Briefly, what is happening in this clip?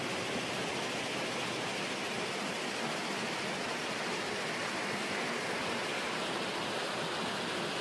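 Rock-crushing production line with a jaw crusher running: a loud, steady, dense noise of machinery and broken stone, with no distinct knocks or rhythm.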